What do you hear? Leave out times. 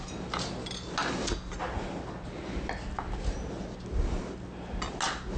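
Knife and kitchenware clicking and clinking against a wooden cutting board and dishes while an avocado is cut in half: a handful of separate sharp knocks.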